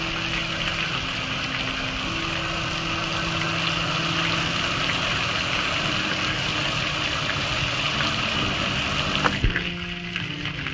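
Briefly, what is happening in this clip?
Water spraying onto a soapy metal gas grill and running off it.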